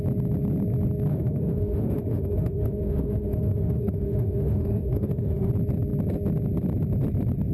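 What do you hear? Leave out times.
Motorcycle engine running at a steady cruise under low wind rumble, as picked up by an action camera worn on the rider's back.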